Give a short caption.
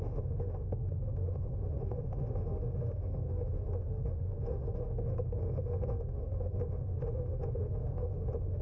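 Bicycle rolling over cobblestones: a loud, steady rumble with many small rattles.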